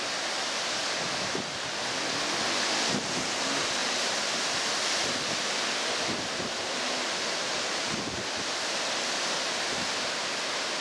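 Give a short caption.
Sea surf breaking and washing ashore in a steady rushing noise, with wind buffeting the microphone in a few gusts late on.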